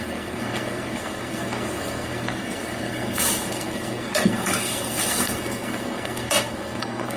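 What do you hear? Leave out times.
Bangpung greens blanching in a metal pot of boiling water, bubbling steadily over a low hum as they are stirred.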